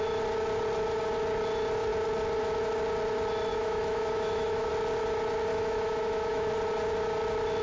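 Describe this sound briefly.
Motors and propellers of an iFlight XL7 quadcopter whining at a steady pitch while the drone climbs, heard through its onboard camera. The tone holds several fixed pitches and never changes.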